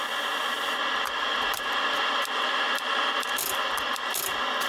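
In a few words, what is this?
television static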